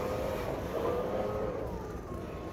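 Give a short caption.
A truck's back-up alarm sounding without pause as a two-tone warble, stepping back and forth between two pitches, over the low rumble of engines. Now and then another pitched sound swells and falls away.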